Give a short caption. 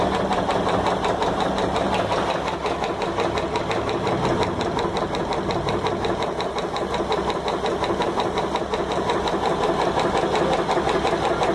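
Belt-driven reciprocating pump of a pressure washer running steadily, a loud mechanical clatter with a fast, even beat from its crosshead and piston strokes.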